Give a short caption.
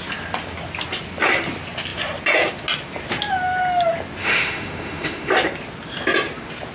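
Spoons and utensils clinking on plates as people eat, several sharp metallic clinks that ring briefly.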